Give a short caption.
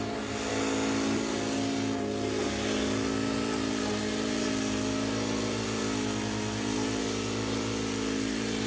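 Petrol push lawn mower engine running steadily at a constant governed speed while mowing long grass.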